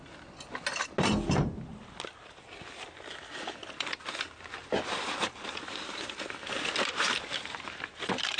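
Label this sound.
handling noise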